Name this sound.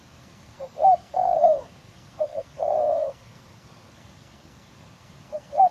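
dove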